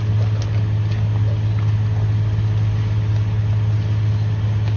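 A steady low mechanical hum at an even level, with faint scattered clicks over it.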